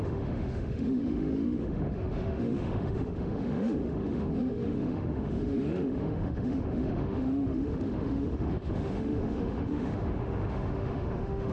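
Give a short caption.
2016 Yamaha YZ250X two-stroke dirt bike engine running hard, its revs rising and falling constantly as it is ridden, with short knocks and clatter throughout.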